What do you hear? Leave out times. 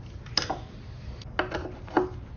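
Hand screwdriver working a screw out of an old wooden chair frame: scattered clicks, knocks and scrapes of metal on wood as the chair is handled and the driver turns.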